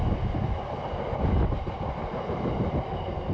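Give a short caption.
A train running past on the line.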